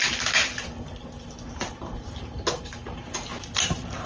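Crisp seaweed wrapper of a triangle kimbap crackling as it is bitten in the first half second, followed by a few faint, scattered chewing clicks.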